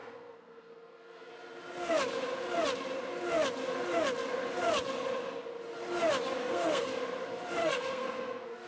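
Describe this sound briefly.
Formula Renault 3.5 race cars' 3.4-litre naturally aspirated V8 engines at high revs.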